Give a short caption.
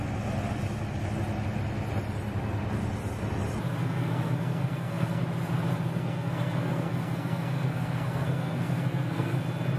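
Concrete paving machinery running steadily: the engine of a slipform paver working alongside a concrete mixer truck.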